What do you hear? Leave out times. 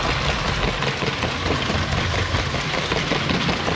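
LEGO 12-volt toy train running along plastic track: motor noise with rapid clicking of the wheels over the rails.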